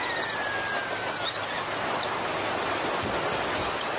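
Outdoor lagoon ambience: a single whistled bird call falling in pitch near the start, a few short high chirps, and a steady hiss of insects with fine high ticking. A soft thump comes about three seconds in.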